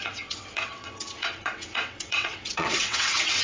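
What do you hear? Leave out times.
Wooden spatula stirring whole spices (dried red chillies, coriander seeds, peppercorns, fennel seeds) dry-roasting in a kadai.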